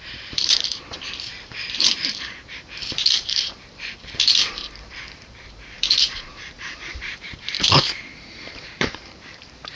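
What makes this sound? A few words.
breathing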